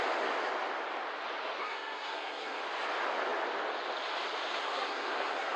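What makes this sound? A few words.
lake waves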